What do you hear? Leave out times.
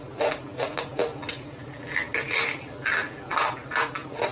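Close-miked crunching and chewing of hard roasted clay lumps, sharp crackly crunches.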